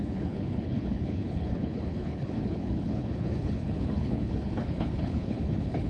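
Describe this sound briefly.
Freight train's covered hopper cars rolling past: a steady, loud rumble of steel wheels on rail.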